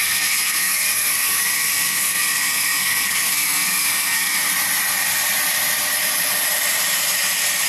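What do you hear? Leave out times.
Large electric vertical band saw (JAI J550E) running and cutting through log rounds.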